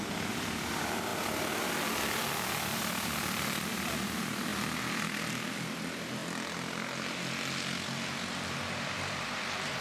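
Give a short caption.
Several small racing-kart engines buzzing together as a pack of karts laps the track, their mixed pitches rising and falling and the sound swelling a few times as they pass.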